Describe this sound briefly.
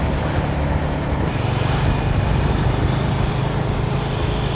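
Motorbike engine running steadily while riding.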